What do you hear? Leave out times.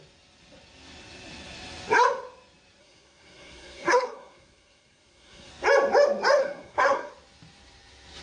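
A dog barking at a Roomba robot vacuum, in quick runs of several barks separated by pauses.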